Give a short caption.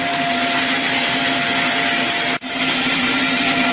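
Vinyl record-cutting lathe running: a steady motor whir and hiss over a constant whine and a lower hum.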